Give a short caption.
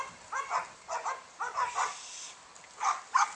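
Young border collie whining and yipping in a quick run of short, wavering calls.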